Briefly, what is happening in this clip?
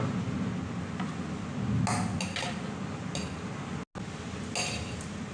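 Tableware clinks.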